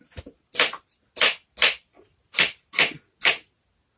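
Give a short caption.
Kitchen knife slicing through apple and knocking on a wooden cutting board: sharp knocks in clusters of two or three.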